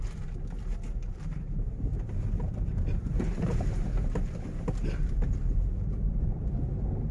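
Car cabin noise while driving slowly: a steady low rumble of engine and tyres, with a few light clicks about halfway through.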